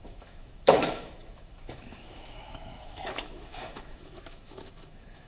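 A single sharp clack about a second in, then a few faint clicks and rustling: hands working the knock sensor wiring harness and its clips loose in the engine valley.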